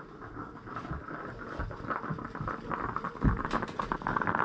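Fine, rapid crackling and popping from a small wood stove with a coffee pot heating on its top, growing denser near the end. There is a single low thump about three and a half seconds in.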